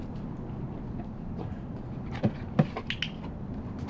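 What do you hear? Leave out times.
A German Shepherd moving about on brick paving beside a training box: scattered sharp ticks and taps, some in quick pairs, over a faint steady low hum.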